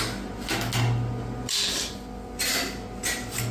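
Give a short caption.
Scattered metallic clinks and knocks from steel hinge and door parts of a smoker firebox being handled. They come irregularly, a dozen or so.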